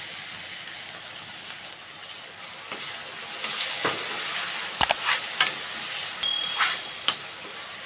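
Masala sizzling in an iron kadhai as a perforated steel spoon stirs and scrapes it, just after a little water has been added. Several sharp clinks of the spoon against the pan come in the second half.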